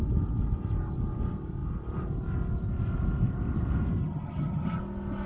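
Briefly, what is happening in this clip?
A 1/3-scale radio-controlled Mitsubishi A6M Zero model's engine and propeller are loud as the plane passes close overhead.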